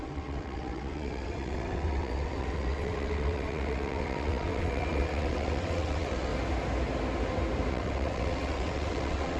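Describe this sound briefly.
Transperth C-series Alstom electric train pulling away. Its traction motors whine, rising in pitch as it accelerates, over a steady rumble of wheels on rail, and the sound fades as it draws off into the distance.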